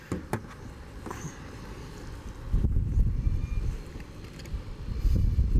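Wind rumbling and buffeting on the microphone in uneven gusts, strongest about three seconds in and again near the end, with a couple of light clicks near the start as the fuse box and test leads are handled.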